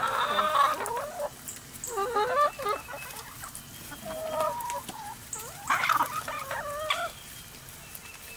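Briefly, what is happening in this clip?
A backyard chicken flock clucking and calling on and off throughout while feeding, with several birds overlapping. There are a few sharp taps mixed in.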